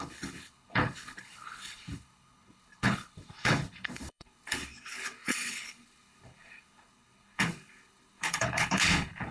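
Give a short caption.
Irregular clicks, knocks and rubbing as a new rubber door seal is worked onto the drum rim of a Little Swan front-loading washing machine and fastened with pliers.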